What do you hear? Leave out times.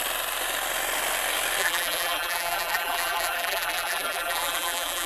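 Huter hedge trimmer running steadily as its reciprocating blades shear through thuja foliage, shaping the tree's top.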